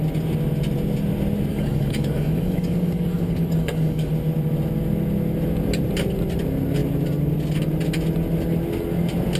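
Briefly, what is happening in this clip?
Two runs of a Subaru flat-four rally car on a gravel stage, heard from inside the cabin and mixed together, one run in each ear. The engines run hard under load with their pitch stepping and shifting as the car changes gear, over steady tyre and gravel noise with scattered sharp clicks.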